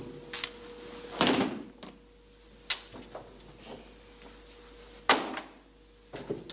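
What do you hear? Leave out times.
Cases being shifted about in a car boot: a string of knocks and thumps from a briefcase and suitcases.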